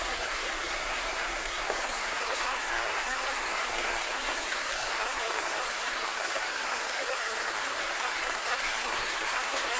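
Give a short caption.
Water trickling and gurgling along a canoe being paddled slowly.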